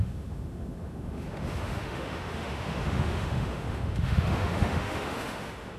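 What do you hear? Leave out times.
Surf breaking and washing up a sandy beach, with wind buffeting the microphone.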